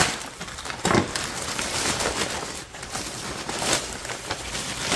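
Plastic poly mailer bag being slit with a knife and torn open by hand, its thin plastic crinkling and rustling, with a few sharper, louder rustles.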